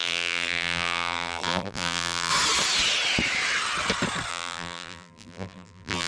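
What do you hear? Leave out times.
Corded circular saw cutting through an old plywood sheet: a loud rasping cut with a motor whine that falls in pitch as the blade loads into the wood.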